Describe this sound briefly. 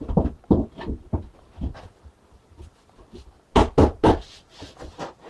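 Drywall sheets being handled and fitted by hand: irregular knocks and thuds as the boards are pushed and bumped into place, with a few short scrapes.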